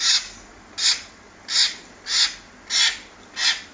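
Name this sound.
myna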